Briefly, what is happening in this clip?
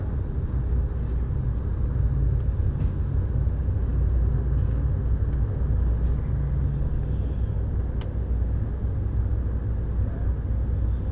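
Steady rumble of a moving Amtrak Superliner passenger car heard from inside the cabin: wheels and running gear on the rails.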